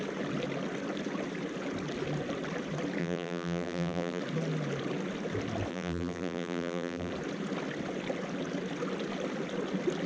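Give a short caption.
Small rocky mountain stream of ice meltwater trickling and burbling over and between stones, a steady, unbroken water sound.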